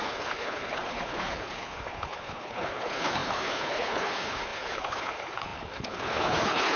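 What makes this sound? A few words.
sea water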